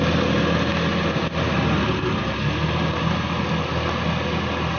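Sonalika DI-50 RX tractor's diesel engine running steadily under load, pulling a rotary tiller through a flooded paddy, with water and mud churning and splashing.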